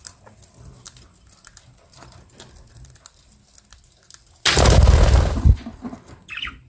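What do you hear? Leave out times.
Budgerigars in an aviary.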